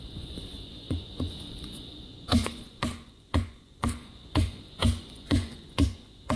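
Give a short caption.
The fixed steel blade of a Gerber Bear Grylls Ultimate Survival Knife chopping into a dead branch like a hatchet. It starts with a few light taps.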